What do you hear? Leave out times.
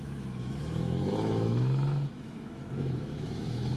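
Car engine accelerating, heard from inside the cabin.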